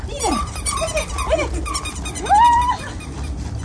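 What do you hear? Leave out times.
A dog giving a string of short whines and yips that rise and fall in pitch.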